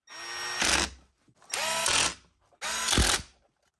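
A power drill run in three short bursts about a second apart, each a rising whine that ends in a louder rattle.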